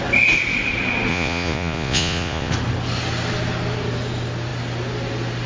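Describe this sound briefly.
Ice hockey game sounds in an arena.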